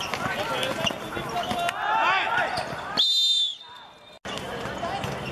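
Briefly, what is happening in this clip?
Footballers shouting to one another during play, with sharp thuds of the ball being kicked.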